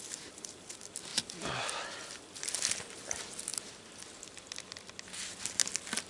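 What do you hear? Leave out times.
Braided cord being wrapped and pulled tight around bark-covered poles while a clove hitch is tied: faint, scattered scratchy rustles and small clicks.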